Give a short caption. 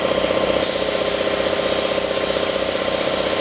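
Air compressor running steadily, with a hiss of compressed air from the spray setup that is on most of the time and cuts out briefly several times.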